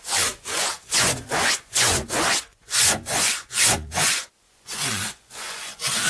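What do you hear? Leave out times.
Handsaw cutting through an oak log, trimming off the base so the log stands square.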